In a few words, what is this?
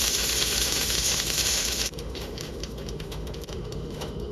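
frying pan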